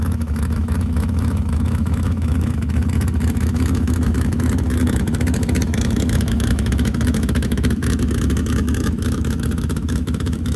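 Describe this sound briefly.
Small-block Chevy V8 of a 1987 GMC Jimmy drag truck running with a steady, deep rumble as it pulls up and sits idling.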